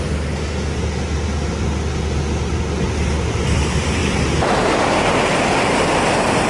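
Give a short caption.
Ocean surf breaking and washing up the beach, with wind buffeting the microphone.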